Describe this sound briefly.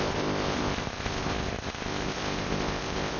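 Walkera F210 racing quadcopter's motors and propellers running, their pitch shifting up and down with the throttle, under a loud steady hiss.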